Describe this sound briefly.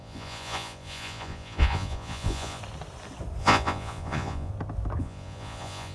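Scattered clicks and knocks of gear being handled in a small fishing boat.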